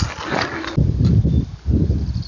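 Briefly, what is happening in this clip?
Footsteps crunching on a gravel track, with wind buffeting the microphone.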